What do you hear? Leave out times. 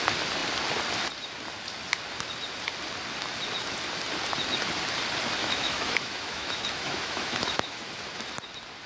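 Heavy rain falling steadily: a dense hiss with scattered sharp ticks of drops striking nearby surfaces.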